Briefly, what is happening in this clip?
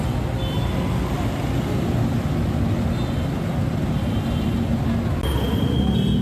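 Busy city street traffic: car and motorbike engines running steadily in passing traffic, with several short high-pitched toots scattered through.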